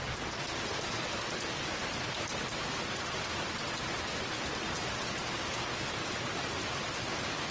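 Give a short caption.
Heavy rain pouring steadily during a severe thunderstorm.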